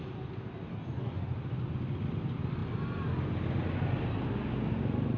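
Motorcycle engine running steadily under way, with road and wind noise rushing over the microphone; the sound grows a little louder about halfway through.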